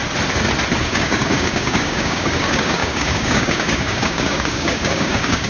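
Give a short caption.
Hailstorm: hailstones pelting down without a break, a loud, dense, steady clatter of countless small impacts.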